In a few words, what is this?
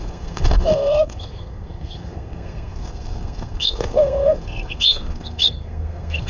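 bird wings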